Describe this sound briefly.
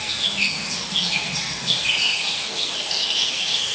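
Wild birds singing in a bog and forest.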